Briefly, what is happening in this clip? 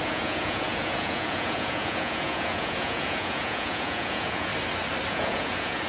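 A 9 ft spindleless rotary veneer peeling lathe running, peeling a log into a continuous 0.3 mm veneer sheet. It makes a steady mechanical noise with faint whining tones.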